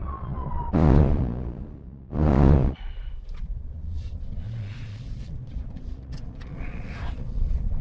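Emergency vehicle siren wailing, its pitch falling as it winds down and stops about half a second in. Two loud rushing noises follow about a second apart, then a low steady vehicle cabin hum with a few light clicks.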